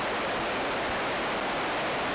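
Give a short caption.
A river in flood, rushing loudly and steadily without a break.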